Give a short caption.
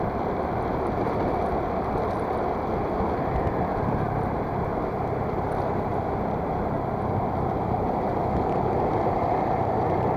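Motor scooter riding along a city street: steady wind and road noise over the small engine running at an even cruising pace.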